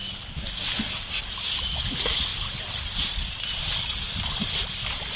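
Water splashing and sloshing around an inflatable water-walking ball as the person inside it moves about, over a steady rushing hiss of water.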